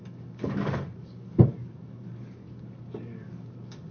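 A short rustle, then a kitchen cupboard door knocking shut once, sharply, about one and a half seconds in.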